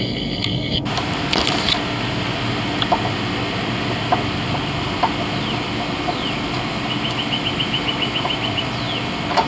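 Scattered light clicks and taps of a socket wrench against the bolt and metal hood-latch parts as the loosened bolt is worked out, over a steady outdoor background. Near the end a bird gives a quick run of about a dozen high chirps.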